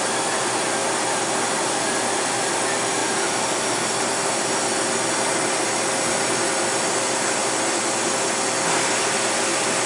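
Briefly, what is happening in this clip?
Spindle of a 2011 DMG Mori Seiki DMU 50 five-axis machining center running at 3,800 RPM: a steady whirring hiss.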